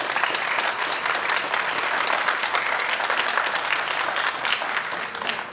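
Audience applauding, many hands clapping at once, steady and then thinning out near the end.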